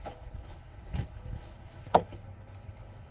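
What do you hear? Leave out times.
Scattered light clicks and knocks of screws and metal lock hardware being handled and fitted against the door while the lock's screws are started.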